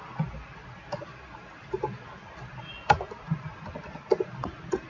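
Computer keyboard typing: sparse, irregular keystroke clicks.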